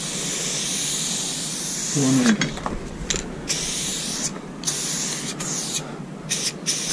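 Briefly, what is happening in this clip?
Aerosol spray-paint cans hissing as a graffiti piece is painted.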